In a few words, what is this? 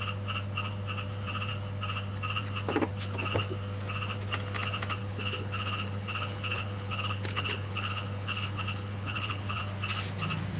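animal calls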